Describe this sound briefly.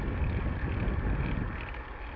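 Steady low rumble of wind buffeting the microphone of a camera mounted on a road bicycle, mixed with road noise from the moving bike.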